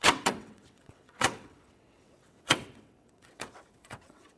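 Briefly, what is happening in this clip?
New plastic front grille on a 2007 Chevrolet Trailblazer being pressed into place by hand: a string of irregular clicks, snaps and knocks as its mounting clips push into their holes and the plastic shifts. A few of the snaps are sharper and louder than the rest.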